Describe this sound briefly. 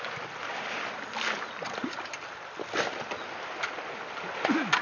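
Shallow river water running, with splashing and scattered knocks and clatters of stones and gravel as the riverbed is dug and bucketfuls of gravel and water are poured onto a wooden gold-panning sluice box.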